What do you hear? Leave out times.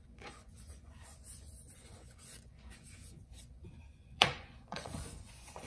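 Hands rubbing and patting soft dough balls on a wooden tray.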